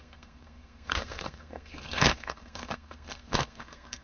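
Wrapping paper crinkling as it is handled, in a few short, quiet rustles.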